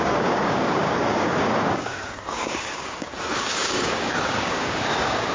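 Steady rushing beach ambience of wind and surf that cuts off suddenly about one and a half seconds in. After that it is quieter outdoor air, with two small clicks and a short breathy sound about three and a half seconds in.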